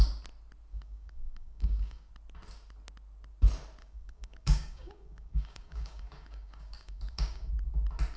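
Plastic Lego bricks being handled and pressed together: a string of small clicks and taps, with several louder clacks spread through.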